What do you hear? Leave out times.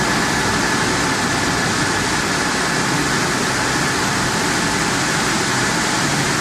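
French fries production line machinery running.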